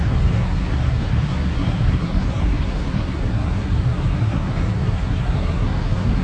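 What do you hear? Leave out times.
Cat crawler excavator's diesel engine running with a steady low rumble as the machine works.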